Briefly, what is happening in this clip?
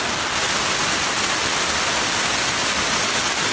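Steady rushing noise that stays the same throughout, with no separate sounds standing out.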